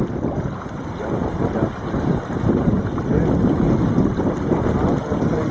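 Wind buffeting the microphone aboard a small sailboat under way, with water washing along the hull; the noise is uneven and sits mostly low.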